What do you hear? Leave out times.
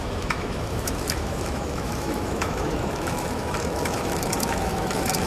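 Bicycle rolling with its freewheel ratchet ticking.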